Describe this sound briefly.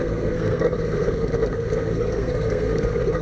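Kolb Mark III ultralight's engine and propeller running steadily as the aircraft taxis, heard close up from the wing.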